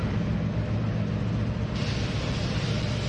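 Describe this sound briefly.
Norfolk Southern GE diesel-electric freight locomotives passing close by at low speed, engines running with a steady low drone over a rushing rumble.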